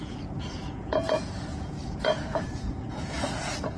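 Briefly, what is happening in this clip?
Four sharp knocks of wood against a blue enamel bowl, each with a brief ring, the last two close together, as a wooden cutting board and spoon tap its rim; light scraping between.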